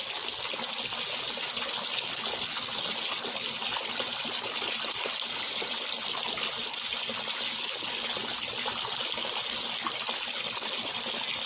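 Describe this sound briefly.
Water pouring from a spout into a garden fish pond, splashing steadily onto the surface.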